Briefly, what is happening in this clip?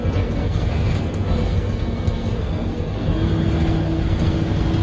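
Cabin noise aboard a moving MAN 18.240LF Alexander ALX300 single-deck bus: its diesel engine and drivetrain running under a steady road rumble.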